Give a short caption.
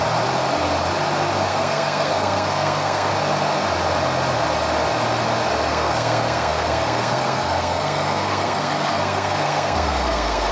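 Koryo 1600 W hair dryer blowing.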